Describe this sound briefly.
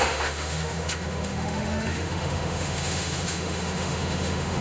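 Skid steer forestry mulcher running hard, its diesel engine and spinning cutter drum grinding brush, with a few sharp cracks of breaking wood.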